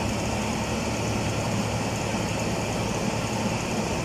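Steady low machine hum with a broad hiss over it, unchanging throughout: some motor or engine running in the workshop.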